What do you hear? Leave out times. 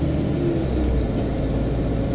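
City bus heard from inside the passenger cabin while driving: a deep engine and drivetrain rumble, with a whine that climbs and falls several times as the bus speeds up and slows.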